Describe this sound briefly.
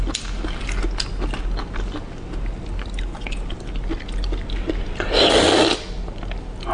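Close-miked wet chewing and biting of soy-sauce-marinated shrimp, with short clicks and crackles as the shells are peeled by hand.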